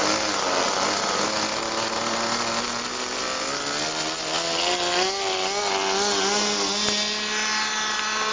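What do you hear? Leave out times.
Super Tigre .45 two-stroke glow engine on a model airplane, revved up and down in repeated throttle bursts.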